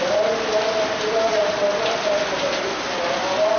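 Heavy rain falling steadily onto leaves and a corrugated roof. A wavering, drawn-out tone sounds under the rain about half a second in and again near the end.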